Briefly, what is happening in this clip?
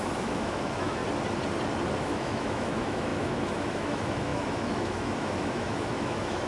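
Steady low rumble with a faint constant hum, typical of a cruise ship's engines and machinery heard from the open deck.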